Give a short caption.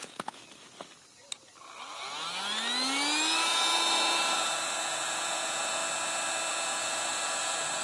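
Handheld electric air pump inflating an air tent through its valve. After a few handling clicks.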